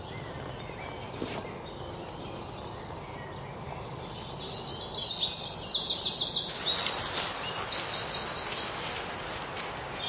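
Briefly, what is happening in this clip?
Woodland birds singing, with short chirps and fast trills.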